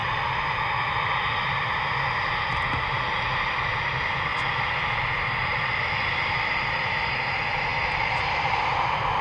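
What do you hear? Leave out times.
Eurofighter Typhoon jet engines (Eurojet EJ200 turbofans) running steadily at taxi power as the fighters line up on the runway: a constant whine over a low rumble.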